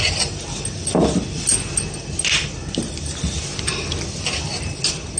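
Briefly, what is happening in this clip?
Wooden rolling pin rolling out naan dough on a floured granite countertop: a faint rolling sound broken by irregular knocks and clicks, a few of them heavier thumps.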